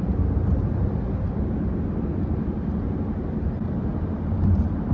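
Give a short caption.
Steady low drone of road and engine noise inside a moving car's cabin.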